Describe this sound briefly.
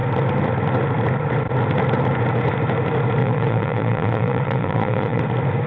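Vehicle engine running at a steady pitch while cruising, heard from on board, with road and wind noise.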